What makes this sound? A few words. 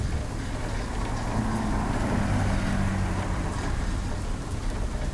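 rain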